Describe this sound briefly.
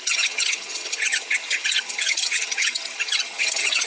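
Paper lining rustling and crinkling in the hands as it is folded and fitted into a small finger-jointed wooden box: an irregular run of short, crisp rustles and light clicks.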